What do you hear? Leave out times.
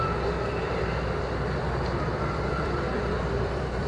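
Busy city street ambience: the murmur of a large crowd talking over a steady low rumble.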